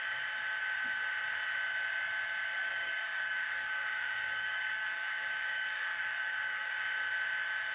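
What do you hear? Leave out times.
ESU LokSound sound decoder in an N scale Intermountain EMD SD40-2 model, playing the locomotive's diesel prime mover idling as a steady hum with a high whine through the model's small speaker.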